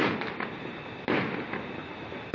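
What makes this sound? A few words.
fireworks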